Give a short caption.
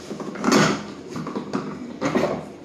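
Irregular clicks and knocks of a plastic toy-bike wheel and its metal hub being handled and turned by hand while a hex key is worked in the hub.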